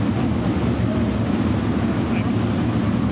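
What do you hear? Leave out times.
Sprint car engines running at a steady idle, several together, with no revving, under the chatter of nearby spectators.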